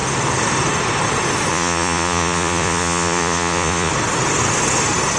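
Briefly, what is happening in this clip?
Engine of the hydraulic power unit running steadily, driving the rail puller that draws the cut rail ends together.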